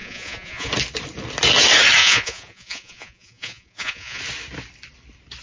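Paper being handled: soft rustles and light taps, with one short rip of paper about one and a half seconds in, the loudest sound.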